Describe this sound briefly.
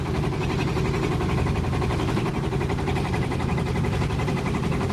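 A boat's engine running steadily under way, loud and unbroken, with a pulsing low end. Heard from inside the boat's wooden hull.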